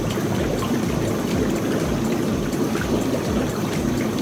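Jacuzzi whirlpool jets running: water churning and bubbling steadily in the tub.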